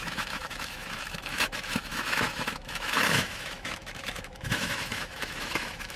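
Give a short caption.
Clear plastic wrapping crinkling and crackling as hands work a bag of disposable surgical masks open and pull the masks out.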